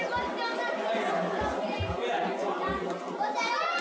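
Crowd chatter in a large hall, with children's voices and a few short low thumps.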